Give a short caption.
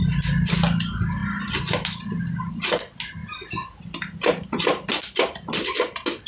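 Carrot being sliced on the blade of a stainless-steel box grater.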